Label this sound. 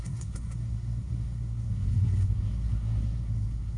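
truck engine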